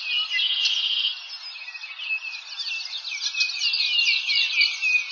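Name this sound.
birds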